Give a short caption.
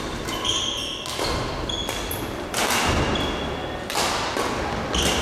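Badminton rackets hitting the shuttlecock in a run of sharp, irregular cracks, mixed with brief high squeaks of court shoes on the sports-hall floor.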